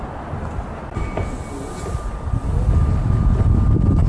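Low vehicle rumble with a steady high whine, swelling over the last second or so.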